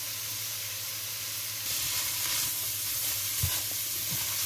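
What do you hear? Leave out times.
Spiced vegetables sizzling in a steel pot as they are stirred, the spoon now and then clicking against the pot.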